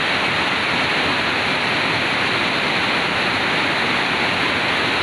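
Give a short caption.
Heavy rain pouring down in a steady, dense hiss, with water running off roofs.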